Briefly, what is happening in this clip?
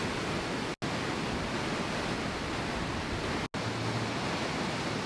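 Afqa waterfall and its white-water cascade rushing over rocks: a loud, steady rush of falling water.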